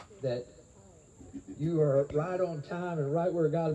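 A man speaking into a microphone, with a steady high-pitched chirring of insects behind his voice throughout.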